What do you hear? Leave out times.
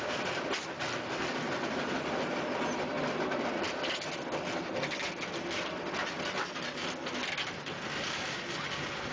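San Francisco cable car moving along its track.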